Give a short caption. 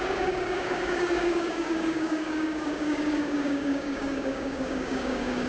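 Metro train pulling into a station platform, its motor whine falling steadily in pitch as it slows, over the rumble of the wheels.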